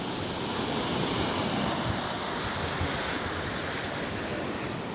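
Sea surf washing onto the beach in a steady wash, with wind buffeting the microphone.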